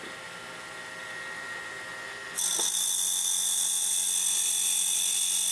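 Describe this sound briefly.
Grinding wheel of a home-built end mill sharpener grinding the secondary relief on a 3/8-inch end mill flute.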